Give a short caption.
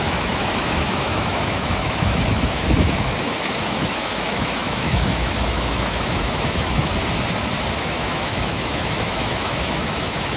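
Water falling in a curtain from a fountain's bowl and splashing into the pool below: a steady rushing splash.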